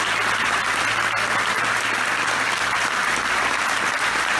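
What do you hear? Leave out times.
Audience applauding steadily, with a faint low hum underneath.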